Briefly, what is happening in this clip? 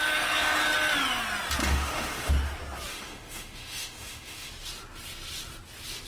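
Paint-stripping heat gun running with a steady whine.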